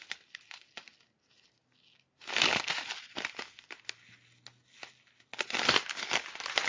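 Thin plastic sachets of round diamond-painting drills crinkling as they are handled and flexed, in several bursts of crackling with short quiet pauses between.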